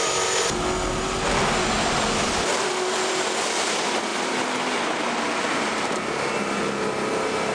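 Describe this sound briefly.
Twin-turbocharged 572 cubic inch big-block V8 in a 1969 Camaro pulling hard under heavy throttle.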